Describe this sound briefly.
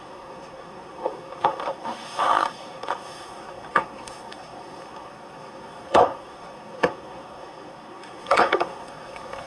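Handling noise of an LG Nexus 4 phone: sharp knocks as the glass-backed phone is turned over and set down on a tabletop.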